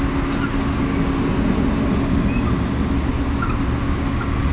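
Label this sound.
track maintenance machine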